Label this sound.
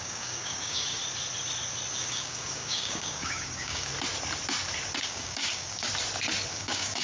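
hoe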